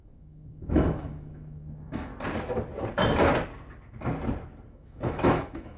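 Refrigerator door opened and items on its door shelves handled: a run of separate knocks and rattles, the loudest about three seconds in.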